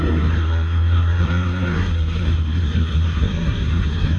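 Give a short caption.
Bomber-class stock car engine at racing speed, heard from a camera on the car.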